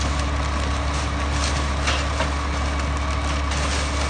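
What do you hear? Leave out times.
Rear-loader garbage truck's diesel engine idling steadily, with scattered knocks and thuds as heavy yard-waste bags land in the hopper.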